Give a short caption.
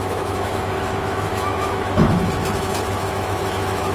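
Small metal blade scraping the old paint on a metal model jet's fuselage: a steady rasping rub with a few sharper strokes.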